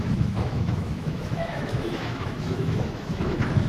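Low, uneven rumble of footsteps and movement across the floor, with faint scattered knocks.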